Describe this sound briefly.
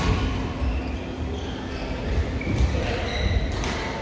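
Badminton hall sounds.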